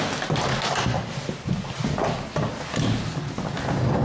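Footsteps on laminate flooring: scattered, irregular light knocks and clicks.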